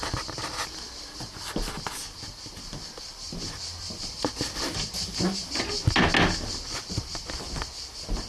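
Door inside a mobile home being handled: a quick clatter of knocks about six seconds in, with scattered small clicks and a steady faint hiss.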